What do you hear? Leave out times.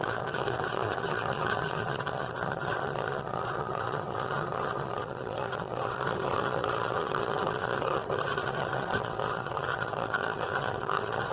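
Scroll saw running steadily, its blade cutting through a thick layered hardwood blank that includes a layer of very hard bloodwood.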